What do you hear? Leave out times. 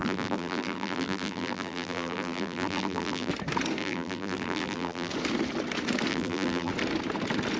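Mountain bike rolling fast over a leaf-covered dirt singletrack: a steady rumble and crunch from the tyres on dirt and dry leaves, with frequent rattles and knocks as the bike rides over roots and rocks.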